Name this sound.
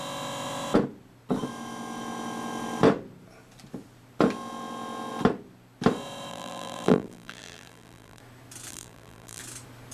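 electric motor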